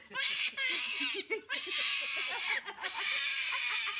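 A baby laughing and giggling in short bursts over small dogs barking and yapping at a high pitch.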